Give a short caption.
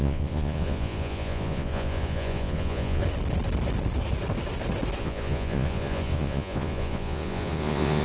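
G class diesel-electric locomotive running along the line, first heard out of an open cab window, with wind buffeting the microphone over the engine's rumble.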